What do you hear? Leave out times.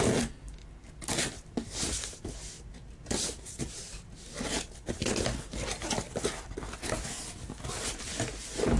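Sealed trading-card boxes being handled and opened: irregular scrapes, taps and crinkles of cardboard and plastic wrap.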